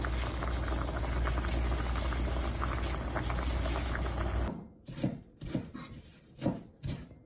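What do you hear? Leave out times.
Water boiling in saucepans on a gas stove, a steady bubbling hiss.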